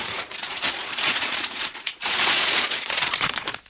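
Plastic bag crinkling and rustling as a pair of sneakers is pulled out of it, loudest a little past the middle and dying away near the end.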